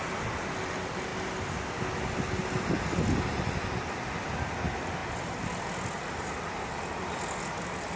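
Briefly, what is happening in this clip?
Steady low rumble of wind and road noise from a moving vehicle, swelling louder a couple of times.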